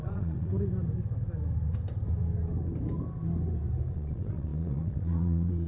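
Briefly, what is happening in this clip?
A vehicle engine running steadily, with road noise, as the vehicle travels along a street.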